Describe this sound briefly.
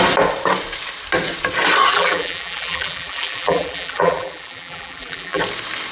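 Diced ham sizzling in butter and oil, stirred with a wooden spoon that clicks and scrapes against the pot many times.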